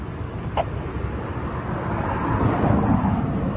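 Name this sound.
vehicle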